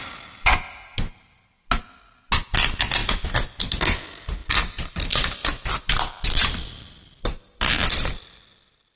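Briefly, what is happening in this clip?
Irregular small clicks, taps and scrapes of 3D puzzle pieces being pressed out of their printed sheet and slotted into the model by hand.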